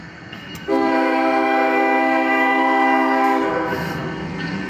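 Norfolk Southern GE ES40DC diesel locomotive sounding its air horn in one long, steady blast that starts about a second in and lasts nearly three seconds, a warning for the road crossing. Around it is the rumble of the locomotive and train passing close by.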